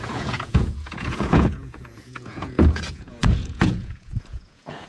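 A series of knocks and thuds, about six in all, as gear and a plastic bucket are handled in and around a pickup truck bed.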